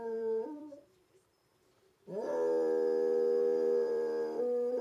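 Basset hound howling: a long held howl drops in pitch and breaks off about a second in, then after a short pause a second long howl begins with an upward swoop and is held steady, stepping in pitch near the end.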